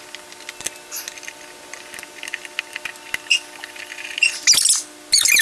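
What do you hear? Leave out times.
Bolts being turned with a hex key into electromagnet mountings on a steel plate: scattered light metal clicks and ticks.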